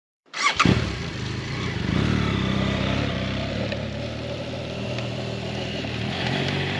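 BMW F800GS parallel-twin engine running steadily under way, over a steady rushing noise. It starts abruptly about half a second in.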